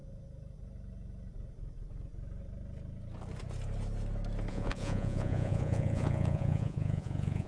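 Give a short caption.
Eagle Talon's four-cylinder engine idling steadily just after a hard start.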